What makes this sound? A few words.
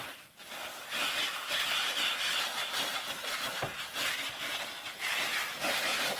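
compressed air can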